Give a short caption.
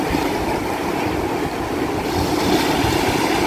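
Small waves of the shallow Azov Sea washing and breaking in the shallows: a steady rushing surf noise with an uneven low rumble beneath it.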